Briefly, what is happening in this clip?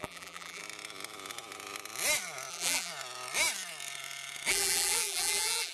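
Nitro RC truck's ERCM Picco .28 two-stroke glow engine with an ERCM Endbleed tuned pipe, revving up and down as it drives around. It runs loudest and highest in pitch a few times as the truck passes near, and drops back to a lower buzz in between.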